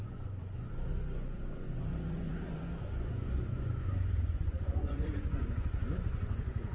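A small motorcycle engine running close by with a low, pulsing note. It grows louder from about half a second in, is loudest around the middle, and eases off toward the end, with brief voices of passers-by.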